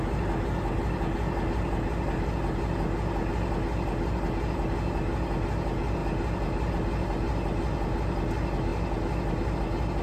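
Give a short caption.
CSX CM44AC diesel-electric locomotive, a Wabtec rebuild with a 16-cylinder GE FDL diesel, running steadily at idle while stopped.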